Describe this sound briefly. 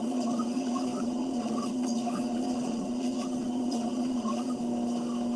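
Electric treadmill running at walking pace: a steady motor hum.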